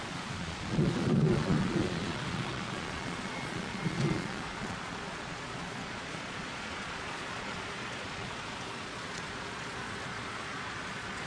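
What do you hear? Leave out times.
Steady rain hiss.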